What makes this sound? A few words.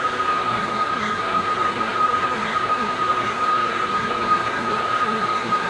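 milling machine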